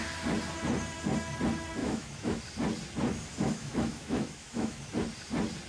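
Steam locomotive chuffing steadily as it moves off, about three exhaust beats a second over a hiss of steam, getting quieter near the end.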